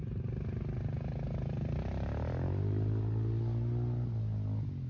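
ATV engine revved hard as the quad churns through a deep mud hole: the revs climb over the first couple of seconds, hold high and steady with the wheels spinning and throwing mud and water, then drop off near the end.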